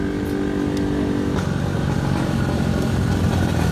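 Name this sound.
vehicle engine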